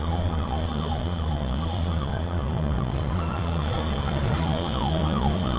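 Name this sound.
siren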